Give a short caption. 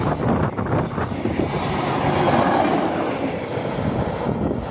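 Freight train of open-top gondola wagons passing close at speed: a continuous loud rumble with the wheels clattering over the rails.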